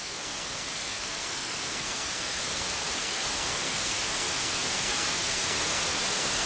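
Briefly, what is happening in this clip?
Steady television static hiss.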